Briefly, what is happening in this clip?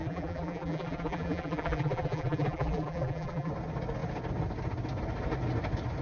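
Tunnel car wash heard from inside the car: water spray and soft-cloth wash material hitting and rubbing over the windshield and body, a loud, steady wash with a low rumble under it.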